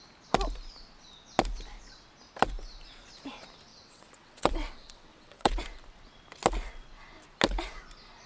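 Small camping axe chopping into a piece of wood, about one steady stroke a second, each a sharp knock that fades quickly; about eight strikes, one near the middle much weaker.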